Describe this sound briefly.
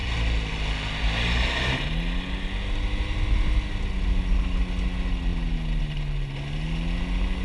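Ultralight aircraft engine and propeller running at low power while taxiing.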